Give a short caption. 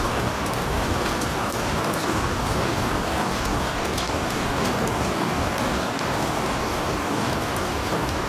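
Steady rain falling on a surface: an even hiss with scattered sharp drop ticks.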